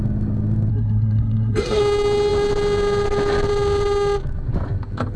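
A car horn sounds in one steady held blast of nearly three seconds, starting about two seconds in and cutting off abruptly, over the steady drone of a car driving, heard from inside the moving car.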